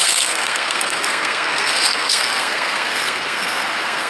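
Steady rushing hiss of wind through the conifers on an exposed hilltop, with a couple of faint clicks a little past two seconds in.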